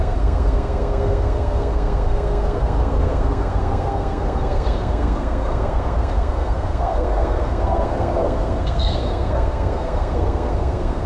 Zoom H4n, calling chick. 3rd World Listening Day.